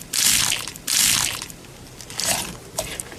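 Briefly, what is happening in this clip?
Hands squishing and pressing slime.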